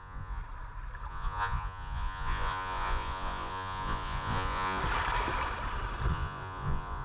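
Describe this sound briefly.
Shallow seawater sloshing and lapping around a camera held at the water's surface, with scattered splashes and knocks of water against the camera.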